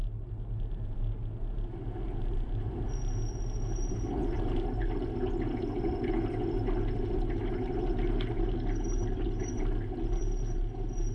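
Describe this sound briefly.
Steady low rumble of wind and road vibration on a bicycle-mounted GoPro riding over pavement, with scattered knocks and rattles from bumps.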